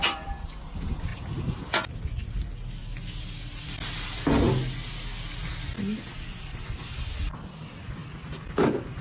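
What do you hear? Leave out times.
Metal spatulas clacking and scraping on a flat-top griddle while food sizzles on the hot plate, with stretches of steadier frying hiss.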